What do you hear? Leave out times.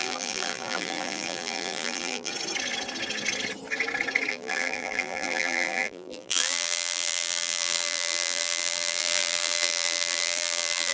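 A hand file rasping on a steel part held in a vise.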